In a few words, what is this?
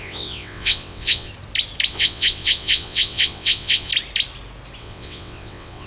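bird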